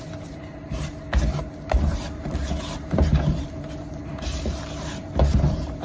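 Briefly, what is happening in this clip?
Silicone spatula folding thick cake batter and scraping around a plastic bowl: soft, irregular scrapes and wet squelches, with a few light clicks, over a faint steady hum.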